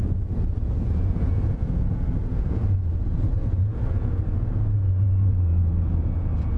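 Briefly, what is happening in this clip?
Porsche 911 SC race car's air-cooled 3.0-litre flat-six under hard acceleration, heard from inside the cabin, the revs rising again and again through the gear changes.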